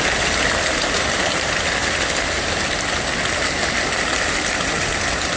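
A large flock of cormorants taking off together: a steady, dense rush of many wingbeats and feet slapping the water surface.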